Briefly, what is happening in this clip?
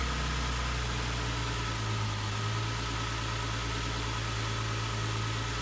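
Car engine started: the starter cranks briefly.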